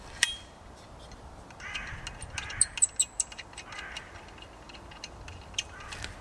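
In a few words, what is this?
folding saw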